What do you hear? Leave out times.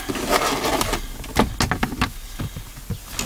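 Hard plastic dash trim being handled: the knee bolster panel rattles and scrapes as it comes free of its snap clips.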